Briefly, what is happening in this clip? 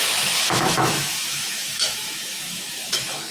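A splash of water sizzling in a hot kadai of fried vegetables and poppy-seed masala.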